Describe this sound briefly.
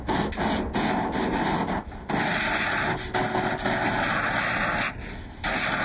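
Loud, harsh, heavily distorted audio with no clear words or tune.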